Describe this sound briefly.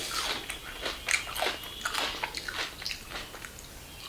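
Close-up eating sounds: a person chewing and smacking a mouthful of rice mashed with egg and potato.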